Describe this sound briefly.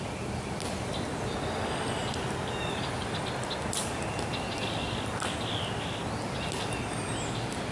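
Birds chirping and singing in short repeated phrases over a steady outdoor background. A wood campfire gives scattered sharp pops.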